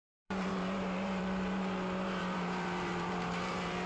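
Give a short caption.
VW Golf Mk2 engine held at high revs in a burnout, with the harsh grinding noise of the wheel spinning on its bare rim against the asphalt after the tyre has burned off.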